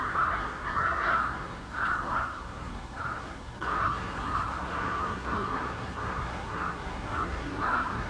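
Grey heron chicks calling from the nest: many short calls overlapping in a continuous chatter. The chatter drops off and then comes back louder about three and a half seconds in.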